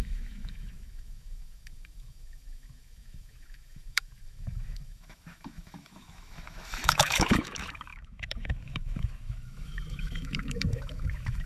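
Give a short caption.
Muffled water noise heard through a camera held below the surface beside a kayak: a loud low rush.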